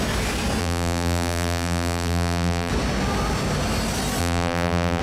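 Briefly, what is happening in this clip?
A steady low machine drone with a constant hiss.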